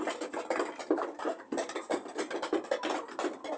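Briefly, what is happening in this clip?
Chickens pecking and scratching at feed: a dense run of irregular clicks and scratches.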